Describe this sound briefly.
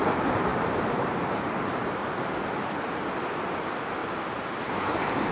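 Atlantic surf breaking and washing up the sand around a rock jetty.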